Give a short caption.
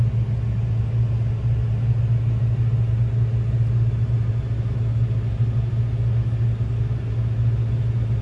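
Combine harvester running, heard from inside its cab as a loud, steady low drone.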